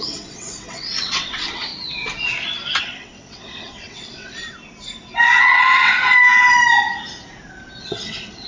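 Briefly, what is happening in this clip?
Short taps and strokes of a marker on a whiteboard as words are written, with small birds chirping.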